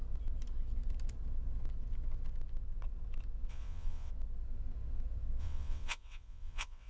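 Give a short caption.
Low steady rumble inside a Ford Expedition stretch limousine's cabin, with scattered clicks and creaks.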